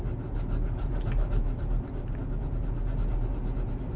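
Platinum President fountain pen's broad cursive italic nib scratching across paper in quick, repeated back-and-forth strokes as it shades in an ink swatch. The strokes are faint.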